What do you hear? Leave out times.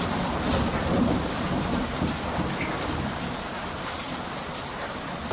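Steady heavy rain with rumbling thunder.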